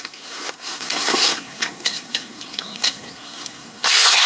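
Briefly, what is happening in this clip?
Handling noise.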